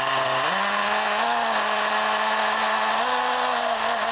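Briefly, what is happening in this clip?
Small nitro engine of an XTM Rail RC buggy running, heard close up from an onboard camera; its pitch rises and falls with the throttle.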